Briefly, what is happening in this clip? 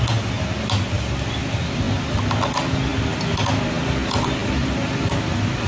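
Hand ratchet clicking in short, irregular strokes as the brake lever pivot bolt is worked loose, over a low steady hum.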